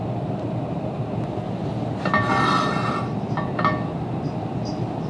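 Gas burner running steadily under a carbon steel skillet as its thin oil coating heats toward smoking. About two seconds in there is a brief rubbing sound with a faint ring, and a small tick about a second later.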